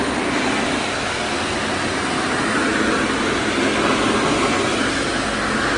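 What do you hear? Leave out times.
Kärcher VC 3 Premium Plus 1100 W bagless canister vacuum cleaner running with a steady suction roar, its tone shifting slightly as the floor nozzle is pushed over the tiles.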